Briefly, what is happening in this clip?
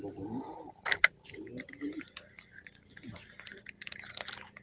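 Mostly quiet, with faint irregular clicks and taps from fishing tackle being handled in a small boat during a lure retrieve.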